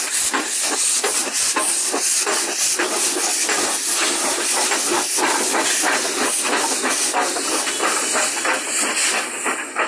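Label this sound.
steam locomotive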